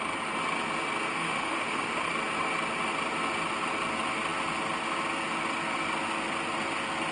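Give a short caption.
Standard Modern 1333 gear-head lathe running at high spindle speed, the headstock gears giving a steady whine.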